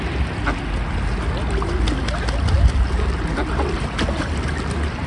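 Water splashing and lapping as a flock of gulls, mallards and mute swans bathe and paddle on open water, with a low rumble of wind on the microphone.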